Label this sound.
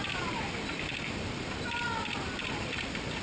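rowing oars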